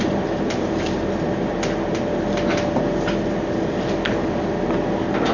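Classroom room tone: a steady hum with a few small clicks and taps scattered through it.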